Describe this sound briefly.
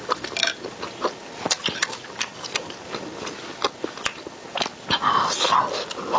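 Close-miked chewing and lip-smacking as a person eats crayfish tails bitten off a skewer, with many quick wet clicks and smacks throughout.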